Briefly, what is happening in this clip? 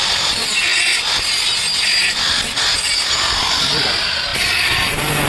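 Handheld angle grinder with a cut-off disc cutting through rusty square steel tube.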